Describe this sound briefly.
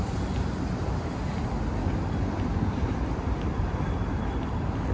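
Steady city traffic noise: a continuous low rumble of passing vehicles, with no single sound standing out.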